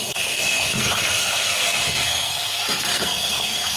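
Water running steadily from a sink tap over a paint sprayer part held under the stream, splashing into a stainless steel sink as the paint is rinsed out.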